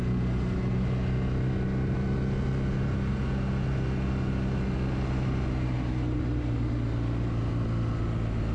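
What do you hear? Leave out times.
BMW R nineT's 1170 cc air/oil-cooled boxer twin running at low revs in slow town riding.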